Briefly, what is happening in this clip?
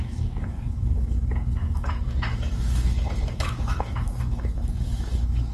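Close-miked chewing and small clicks and scrapes of a knife and fork on a plate, over a steady low room hum.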